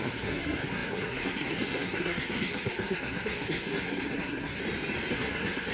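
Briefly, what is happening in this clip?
Freight train of open gondola wagons rolling past: a steady rumble and rattle from the wheel sets and bogies, with repeated clicks of wheels crossing rail joints.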